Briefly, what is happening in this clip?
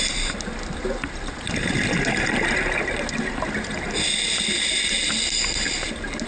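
Scuba diver breathing through a regulator underwater.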